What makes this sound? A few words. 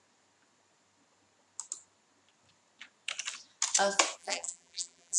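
computer keyboard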